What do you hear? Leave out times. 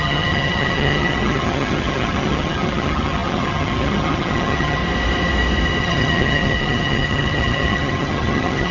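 Long Island Rail Road electric multiple-unit train moving slowly along the platform in an underground station.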